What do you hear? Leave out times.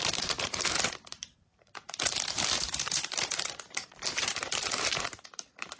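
Clear plastic bags around model-kit runners crinkling and rustling as they are handled, with light clicking of the plastic runners, in bursts broken by a few short pauses.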